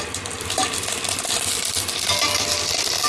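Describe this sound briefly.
Mustard seeds and dried red chillies sizzling and crackling in hot ghee in a steel kadai while a steel ladle stirs them: a tempering for rasam.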